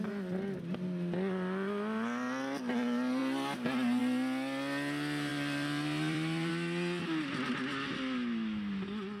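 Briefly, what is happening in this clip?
Single-seat race car's engine revving as it drives a cone course, its pitch rising and falling repeatedly with a few abrupt jumps in pitch.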